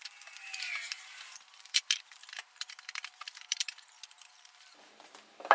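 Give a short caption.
Light clicks and clinks from a steel lever bar, timber blocks and bricks being handled while a heavy anvil is levered up onto a timber crib.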